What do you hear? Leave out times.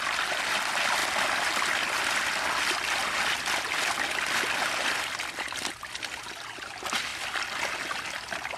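Muddy water sloshing and trickling as hands work a basket of eels and climbing perch through shallow pond mud.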